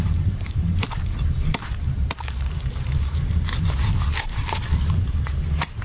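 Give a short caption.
A large knife chopping into a fish's head at the gills, the blade striking the wooden board in sharp, irregular knocks, about seven in all.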